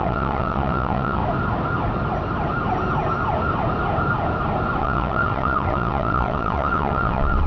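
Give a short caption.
Teaser soundtrack of a dense steady rumble.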